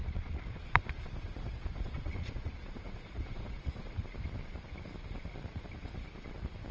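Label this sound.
ambient noise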